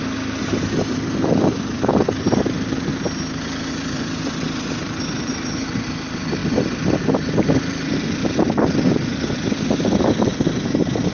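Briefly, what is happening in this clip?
Alexander Dennis Enviro200 Euro 5 single-deck bus idling at a high RPM, a steady engine tone with repeated swells as it moves off.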